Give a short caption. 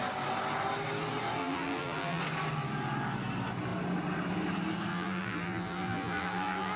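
A pack of Modified race cars running flat out on a paved oval, their engines gliding up and down in pitch through the corners.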